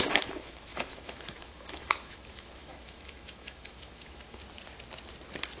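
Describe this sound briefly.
Puppies play-wrestling.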